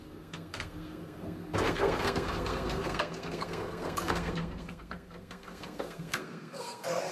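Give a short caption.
1960 Schindler traction elevator travelling: a steady low machine hum with recurring rattling of the car and its doors and a few sharp clicks.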